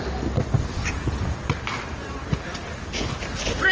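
Two sharp thuds about a second apart, the loudest sounds, with a few fainter knocks between them and a short high-pitched voice call near the end.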